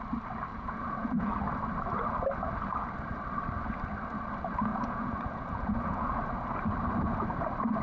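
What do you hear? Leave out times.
Muffled underwater noise heard by a submerged camera: a steady wash with irregular low gurgles and occasional small knocks.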